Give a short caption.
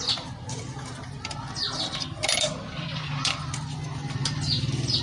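A few sharp metal clinks from a 7 mm ring spanner on the bolts of a generator's AVR cover.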